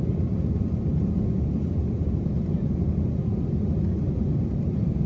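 Steady low rumble of an Airbus A320-232's IAE V2500 engines and airflow, heard inside the passenger cabin in flight.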